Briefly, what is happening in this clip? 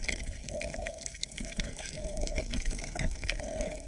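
Water sloshing and rushing around a submerged camera, with many small sharp clicks and crackles scattered throughout.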